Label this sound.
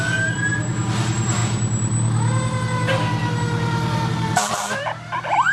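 fire truck siren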